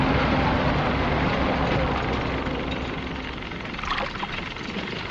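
An engine running steadily: a low hum under a rushing noise, easing off a little about three and a half seconds in.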